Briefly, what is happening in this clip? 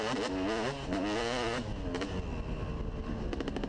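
2003 KTM SX 250 two-stroke motocross engine revving up and down as the bike is ridden on a dirt track, heard from a helmet-mounted camera.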